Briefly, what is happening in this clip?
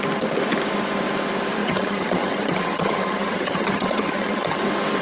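Computer keyboard keys clicking as short words are typed: scattered keystrokes, some single and some in quick little runs, over a faint steady hum.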